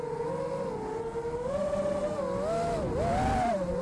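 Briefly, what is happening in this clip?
Quadcopter drone's electric motors and propellers whining, heard from a camera on the drone itself, the pitch rising and falling continually with the throttle as it flies.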